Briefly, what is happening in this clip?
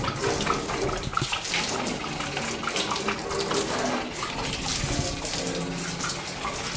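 Water spraying from a garden hose and splashing onto a tiled floor, a steady rushing hiss.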